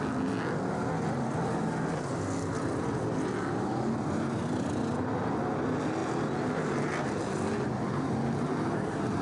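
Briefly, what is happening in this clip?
A pack of BriSCA F1 stock cars racing, their V8 engines running hard in a continuous loud, overlapping din, engine notes rising and falling as the cars pass and lift for the bends.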